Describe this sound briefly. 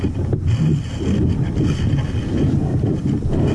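Wind buffeting an action camera's microphone as a low steady rumble.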